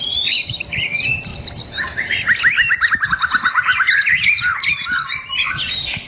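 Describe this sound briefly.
Several songbirds in an aviary chirping and calling over one another in quick rising and falling whistled notes.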